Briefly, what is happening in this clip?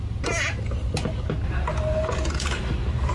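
A rotary wheel cutter feeding and slicing through a sheet of black rubber sole material, giving a run of irregular clicks and creaks from the toothed wheel biting the rubber. A low hum runs underneath.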